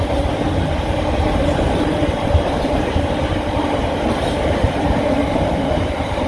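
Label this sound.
freight train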